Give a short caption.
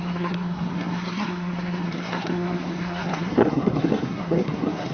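Water splashing around a wading English bulldog's legs in shallow seawater, with wind buffeting the microphone.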